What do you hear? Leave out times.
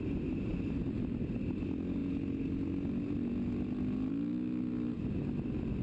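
KTM 500 EXC's single-cylinder four-stroke engine running under load on the move, its pitch rising and falling several times with the throttle.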